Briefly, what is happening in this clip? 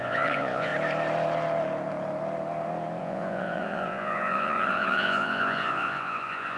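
A car being driven hard around an autocross cone course: the engine revs up and down again and again through the turns.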